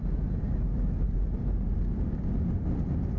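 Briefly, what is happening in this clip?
Airbus A320's jet engines at takeoff thrust, heard from inside the cabin as a loud, steady low rumble while the airliner rolls down the runway and lifts off.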